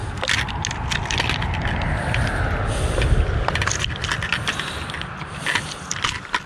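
Close handling noise as a fish is set on a hand scale: scattered clicks, scrapes and crackles over a low rumble, loudest about two to four seconds in.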